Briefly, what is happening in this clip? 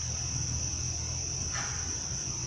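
A steady high-pitched chorus of crickets at night, with a low hum underneath and a few faint short rustles.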